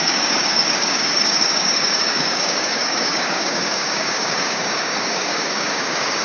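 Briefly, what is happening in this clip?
Fast-flowing flash floodwater rushing and churning, a steady rush with no letup, with a thin, steady high tone above it.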